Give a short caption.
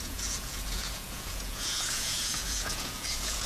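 A sheet of paper being handled and folded on a tabletop: soft rustling and sliding.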